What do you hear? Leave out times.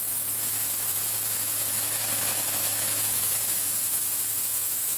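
Kärcher K3.550 electric pressure washer running under pressure, its rotating dirt-blaster jet hissing hard against a stone patio slab over the steady hum of the motor and pump.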